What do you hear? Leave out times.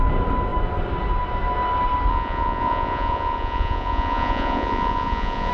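Boeing 777 jet engines at takeoff power as the airliner lifts off and climbs overhead: a steady rumble under a strong high whine.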